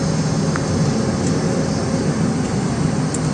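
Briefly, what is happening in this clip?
Cabin noise inside a Boeing 757 on the ground.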